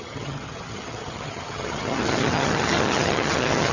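Steady hiss with no voice in it, growing louder about two seconds in: the background noise of a recorded phone call starting to play.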